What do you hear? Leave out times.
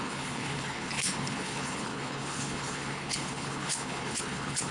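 Metal flip-top lighter's hinged lid being snapped open and shut.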